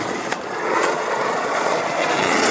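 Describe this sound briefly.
Skateboard wheels rolling over rough concrete, a gritty rumble that swells loud as the board passes close and fades as it moves away.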